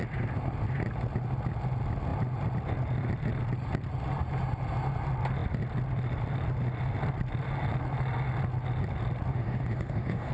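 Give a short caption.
Steady rush of wind buffeting the microphone of a camera mounted on a bicycle descending a mountain road at speed: a loud, even low rumble with a hiss above it.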